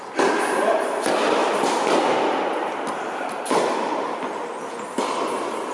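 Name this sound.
tennis ball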